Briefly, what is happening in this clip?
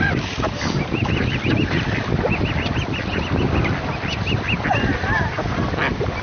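Mute swan cygnets peeping.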